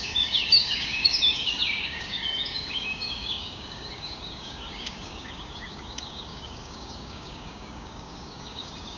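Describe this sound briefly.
Small birds chirping and chattering over a faint background hiss.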